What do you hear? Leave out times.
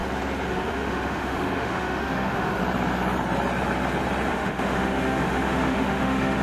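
Massey Ferguson 185 tractor fitted with paddy tracks, its four-cylinder diesel engine running steadily as it drags a levelling board through flooded paddy mud.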